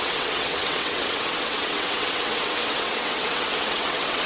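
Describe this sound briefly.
Plate-and-frame filter press running: a steady rushing, water-like noise, with a faint steady hum from the machinery under it.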